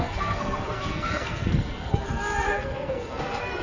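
Young children's voices, talking and calling out while they play.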